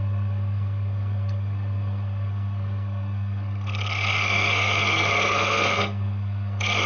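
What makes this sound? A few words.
wood lathe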